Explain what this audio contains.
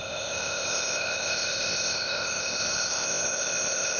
Sound effects > Human sounds and actions
Sucking air with ingressive whistle
Slowly sucking air through the mouth and producing a short ingressive whistle.
air, human, whistle